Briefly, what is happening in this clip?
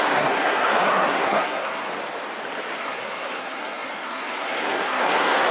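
Small sea waves breaking and washing over a pebble beach.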